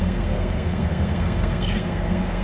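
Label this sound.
budgie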